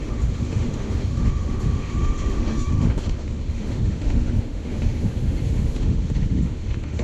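Wind buffeting the GoPro's microphone over the rumble of a GT Aggressor Pro mountain bike's tyres on a dirt trail at speed. A thin steady whine sounds for the first three seconds or so.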